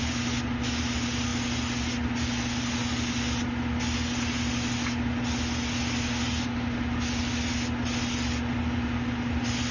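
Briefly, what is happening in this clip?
Spray booth fan's steady low hum throughout.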